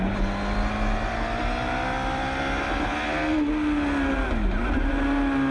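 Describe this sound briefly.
Suzuki GSX-R750 SRAD's inline-four engine at racing speed, heard close to its exhaust silencer: the note climbs and falls again and again as the rider works through the gears, with sharp dips at gear changes, over steady wind rush.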